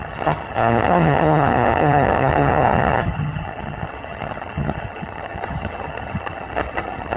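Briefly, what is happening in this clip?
National Panasonic RF-858D portable radio being tuned on the shortwave band: a steady hiss with crackles of weak reception.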